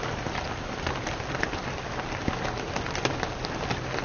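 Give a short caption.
Steady rain, first on a tiled roof with runoff dripping from the edge.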